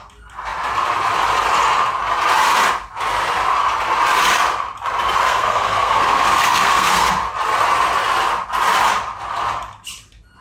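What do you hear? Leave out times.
Small electric motor and gear drive of a toy car converted to radio control, whirring as the car drives.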